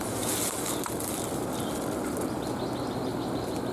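Steady rustling of bush leaves and twigs, with two small clicks about a second in.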